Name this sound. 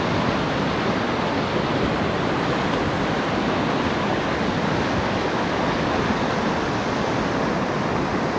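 river rapid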